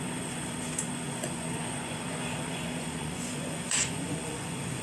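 A steady low hum, with one sharp click just under four seconds in.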